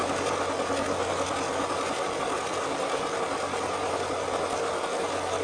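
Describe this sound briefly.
Cine film projector running, a steady mechanical whirr with a constant hum that starts abruptly and eases slightly later on.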